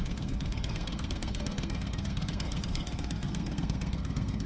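Motorcycle engine running at idle, a steady, evenly pulsing rumble.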